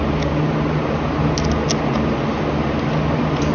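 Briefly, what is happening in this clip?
Screwdriver turning and tightening small screws on a Harley-Davidson CV carburetor body, giving sparse light metallic clicks, over a steady low hum.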